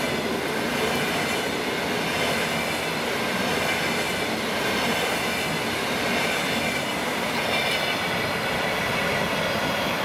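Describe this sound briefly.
Double-deck passenger cars rolling past at speed: a steady rumble and hiss of wheels on rail, with recurring clicks as the wheelsets cross rail joints.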